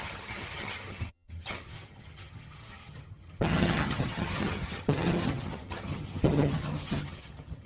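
Cardboard packaging and a polystyrene insert being handled, scraping and rustling in three loud bursts in the second half.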